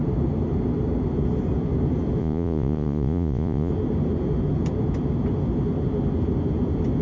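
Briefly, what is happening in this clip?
Steady cabin noise inside an Airbus A321neo airliner in flight: a dense, even rumble of engine and airflow that stays unchanged.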